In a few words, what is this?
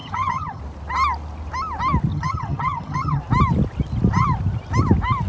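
waterbird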